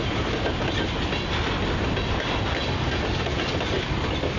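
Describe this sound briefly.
Freight train of covered hopper cars rolling past, a steady rumble with the clickety-clack of wheels over rail joints.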